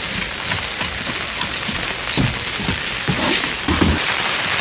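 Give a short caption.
Pouring rain hissing steadily on the tent and the surroundings, with a few knocks as gear is set down on the wooden deck.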